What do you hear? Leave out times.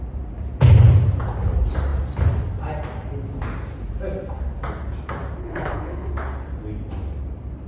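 Table tennis rallies: the ball clicking off bats and table in quick runs of sharp hits, broken by pauses between points.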